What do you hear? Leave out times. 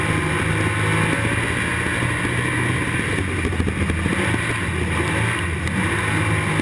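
IMCA stock car's V8 engine racing, heard from inside the car: a loud, continuous engine note whose pitch rises and falls with the throttle.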